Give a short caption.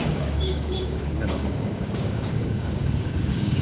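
Road traffic on a city street: motor vehicles passing with a steady low rumble.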